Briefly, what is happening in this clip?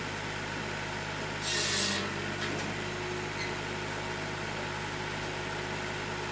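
Massey Ferguson 1020 tractor's diesel engine running steadily under PTO load, driving a Hakki Pilke OH60 firewood processor.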